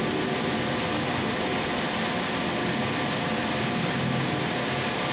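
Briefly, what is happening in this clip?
Steady background hiss with a faint hum of a few steady tones, like a fan running; no distinct clicks or knocks stand out.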